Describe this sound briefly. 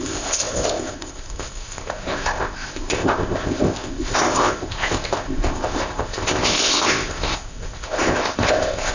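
Knife blade slitting clear packing tape along the seam of a large corrugated cardboard box: irregular scratchy strokes and sharp clicks, with the cardboard scraping and rustling as it is handled.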